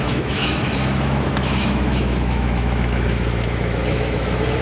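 A car engine running at a steady speed, a deep, even engine note that neither rises nor falls.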